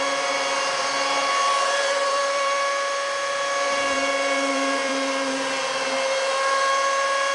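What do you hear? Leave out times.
Handheld electric power planer running, a steady high motor whine, as it cuts a 45-degree chamfer along the edge of a plywood boat transom.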